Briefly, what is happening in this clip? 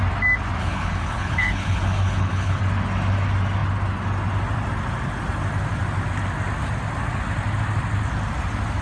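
Lexus GS F's 5.0-litre V8 idling steadily.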